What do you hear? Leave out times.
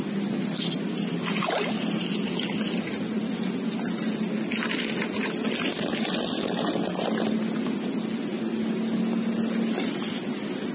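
Steady high-pitched insect drone from the surrounding vegetation.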